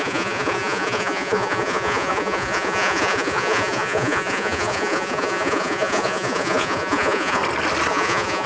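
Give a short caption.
Small waterfall spilling into a koi pond.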